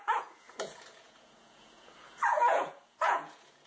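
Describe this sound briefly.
A young puppy barking: about seven short, sharp barks in two bursts.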